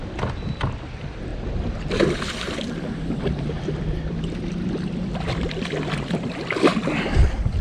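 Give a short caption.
Large northern pike thrashing and splashing at the surface beside an aluminum fishing boat during the fight, with wind on the microphone.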